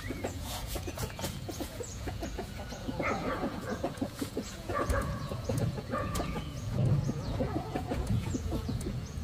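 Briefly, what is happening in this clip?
Chickens clucking and calling, with a few sharp knocks along the way.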